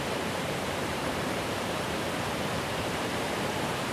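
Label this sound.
waterfall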